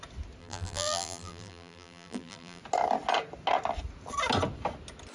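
A spark plug socket on a T-handle clinking and knocking against metal as it is worked down into the spark plug well of a Renault Twingo II engine. There are a few scattered clicks, then a quick cluster of sharp clinks about two and a half seconds in.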